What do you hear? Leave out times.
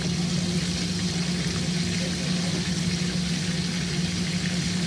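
Garlic and ginger paste sizzling steadily in hot oil in a large aluminium pot, over a steady low hum.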